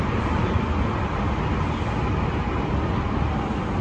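Semboku Rapid Railway 5000 series electric train running through a tunnel, heard from inside the front car: a steady running noise, heaviest in the low end.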